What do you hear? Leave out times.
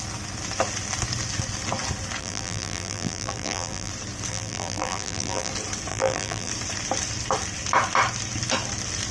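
Stuffed bitter gourds sizzling steadily in hot oil and masala in a pan.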